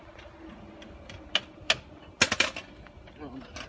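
Sharp metallic clinks of hand tools and metal parts being handled. There are single clinks about a second and a half and two seconds in, then a quick cluster of them a moment later.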